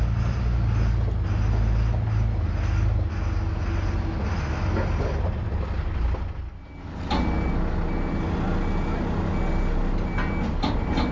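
Truck engine running steadily. About six and a half seconds in, the level drops briefly, and then a truck's reversing alarm beeps in an even pulse over the engine, with a few sharp knocks near the end.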